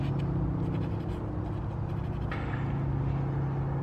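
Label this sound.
sandpaper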